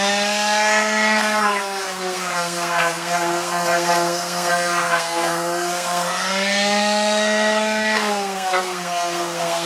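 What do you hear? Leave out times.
Handheld power sander's motor running steadily, sanding burnt clutch-disc residue and rust off the steel faces of a Bush Hog slip clutch.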